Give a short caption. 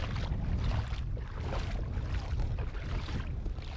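Bare feet wading through shallow sea water, each step a splash at a steady walking pace.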